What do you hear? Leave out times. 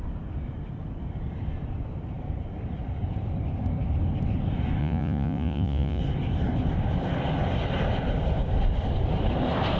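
LNER A4 streamlined steam locomotive hauling a passenger train, its sound growing louder as it approaches.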